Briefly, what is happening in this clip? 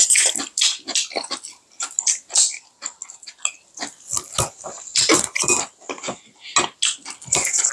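Two people chewing food and smacking their lips, an irregular string of short smacks and clicks.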